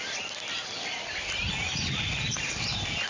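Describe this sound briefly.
Many small birds chirping and calling over a steady outdoor background.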